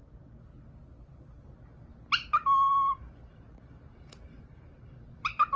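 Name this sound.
cockatiel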